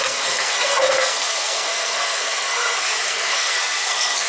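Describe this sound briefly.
Shop vac running steadily with a rushing hiss and a thin motor whine while vacuuming a car's engine bay.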